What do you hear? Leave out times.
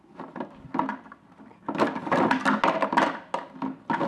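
Empty plastic bottles clattering as a husky paws and noses them round on a wooden dowel in a plywood frame, with treats rattling inside them.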